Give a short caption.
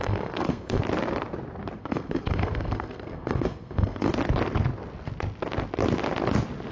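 Fireworks display.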